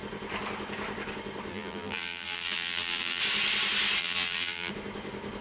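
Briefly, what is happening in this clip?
Compressed air hissing from a plastic-float blow-moulding machine.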